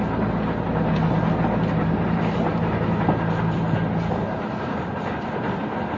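A large house fire burning, a steady rushing roar with scattered sharp crackles, over a low steady hum that stops about four seconds in.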